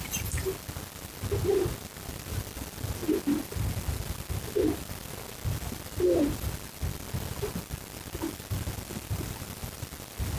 Soundscapes > Indoors
Little recording i made with my girl, good for cuckold games and themes. Simulating having sex up stairs, audio boosted. I missed a little in the heat of battle.